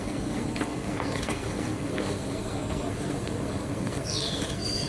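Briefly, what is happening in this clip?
Paper sheets rustling and handled, with soft clicks and taps as punched pages are pressed onto a disc-bound planner's metal discs.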